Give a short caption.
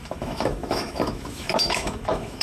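Metal tools and parts clinking and knocking against each other as they are handled, in irregular strokes.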